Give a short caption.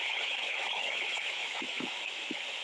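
Steady rush of a forest waterfall and stream from a nature video, heard through a video call's shared audio.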